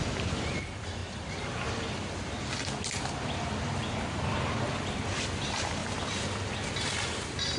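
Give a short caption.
Outdoor ambience: a steady hiss with scattered light clicks and rustles.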